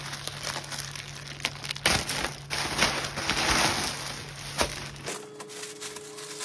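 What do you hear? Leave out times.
Clear plastic packaging bag and white paper wrapping crinkling and rustling in irregular handfuls as a polyester polo shirt is pulled out of them.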